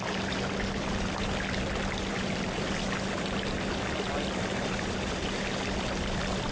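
Steady rush and splash of running water, with faint fine ticks through it and a low steady hum underneath.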